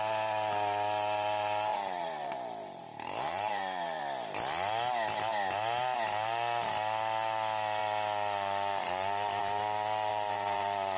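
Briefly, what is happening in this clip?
Two-stroke chainsaw running at high revs, its bar buried in the trunk of a large mahogany tree, the engine pitch wavering as the chain bites into the wood.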